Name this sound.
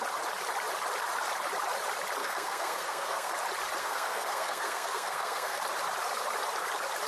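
running water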